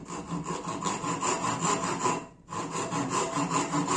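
Hand saw cutting a block of wild plum wood in quick back-and-forth strokes, about four a second, with a brief pause a little past halfway.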